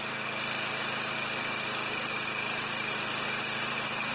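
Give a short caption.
Single-cylinder Kohler engine on a Craftsman push mower, just fired up with its automatic choke closed.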